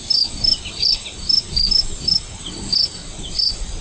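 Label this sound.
insects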